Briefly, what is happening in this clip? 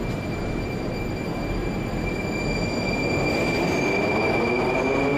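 Moscow metro train pulling away from the platform: the whine of its electric traction motors climbs in pitch as it gains speed.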